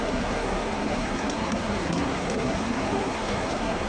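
Steady ride noise inside a moving passenger train compartment, with two short sharp knocks about two seconds in, the second one louder.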